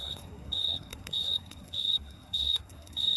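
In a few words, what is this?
cricket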